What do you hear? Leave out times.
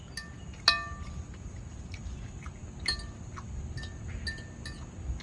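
Metal fork clinking and scraping against a ceramic bowl: about ten sharp, briefly ringing clinks at uneven intervals.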